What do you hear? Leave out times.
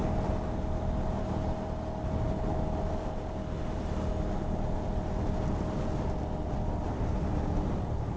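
Ducati Monster 620's air-cooled L-twin engine running at a steady cruise, heard over wind noise on the microphone. Its pitch holds nearly even, edging up slightly over the stretch.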